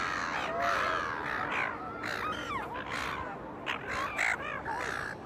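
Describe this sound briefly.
A flock of silver gulls calling all at once, many short harsh squawks overlapping without pause.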